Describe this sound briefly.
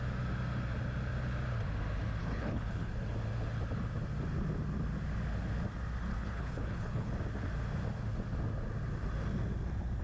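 Motorcycle engine running at road speed, with heavy wind noise on the microphone. The engine note rises and falls a few times as the revs change through the bends.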